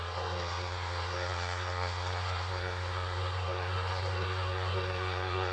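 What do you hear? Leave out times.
Case IH Puma tractor's diesel engine running steadily under load while pulling a disc harrow. The steady hum grows gradually louder as the tractor draws closer.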